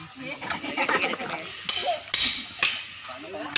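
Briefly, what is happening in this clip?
Bamboo poles and slats clattering and knocking as they are handled and tapped.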